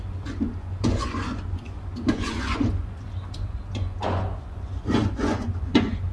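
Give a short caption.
A large steel cooking pot being handled.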